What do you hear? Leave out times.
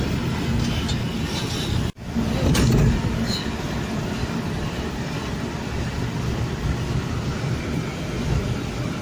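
Road noise and engine hum inside a moving car.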